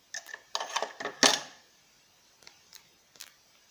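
Clicks and clattering of hard plastic and metal washing-machine parts being handled and snapped into place as the wash/spin shift arm is fitted to the mechanism base. A quick run of rattling clicks comes about half a second to one and a half seconds in, loudest near its end, followed by a few light single clicks.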